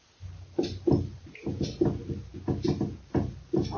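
Dry-erase marker writing on a whiteboard: a run of short, faint strokes.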